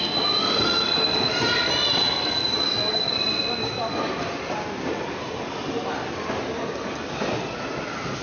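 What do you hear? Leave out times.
Indian Railways passenger coaches rolling past along the platform line: a steady rumble of wheels on rail.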